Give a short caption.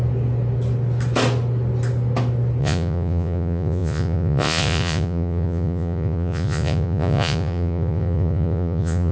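Irregular small clicks and taps of plastic beads and fingers on a plastic tub while beads are worked into a balloon, over a steady low hum.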